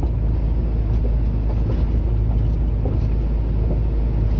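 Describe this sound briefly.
Heavy truck's diesel engine and road noise heard inside the cab while driving: a steady low drone with scattered light clicks and rattles.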